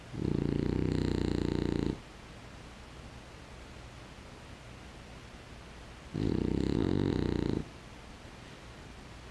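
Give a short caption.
A sleeping French bulldog snoring.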